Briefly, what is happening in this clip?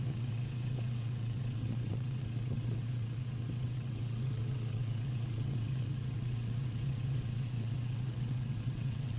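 Motorcycle engine of a tricycle running steadily under way, heard from inside the sidecar as a constant low drone.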